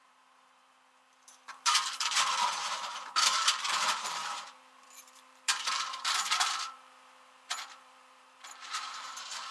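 Metal tie-down chain rattling and clinking as it is handled at the front of a pickup on a flatbed tow truck, in several jangling bursts of a second or two, starting about one and a half seconds in.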